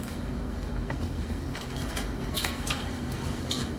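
A few light clicks and rustles from hands tucking flower stems and greenery into a floral arrangement's container, over a steady low hum.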